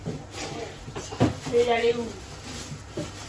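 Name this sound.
kitchen knocks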